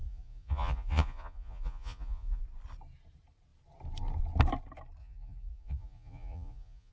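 Sharp knocks and thumps on a kayak hull over a low rumble of wind on the microphone, as a redfish struggles in an angler's grip and gets loose; the loudest knocks come about 0.5, 1 and 4.5 seconds in.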